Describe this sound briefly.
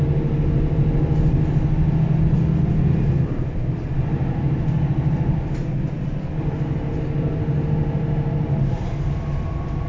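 Inside a 2009 Mercedes-Benz O530 Citaro Facelift city bus on the move.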